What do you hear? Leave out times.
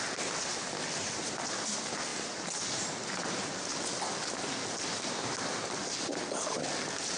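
Irregular footsteps of people walking on a cathedral's stone floor.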